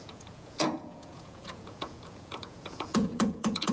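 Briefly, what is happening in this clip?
Metal wrench clicking and clinking on a nut as a loose electrical connection on the diesel tractor is tightened. There are a few scattered clicks.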